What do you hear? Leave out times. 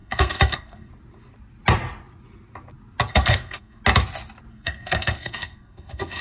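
Chef's knife chopping and mincing garlic on a thick wooden cutting board: irregular sharp strikes of the blade on the board.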